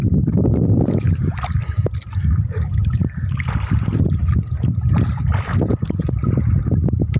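Water splashing and sloshing, with a steady low rumble and many irregular knocks and splats.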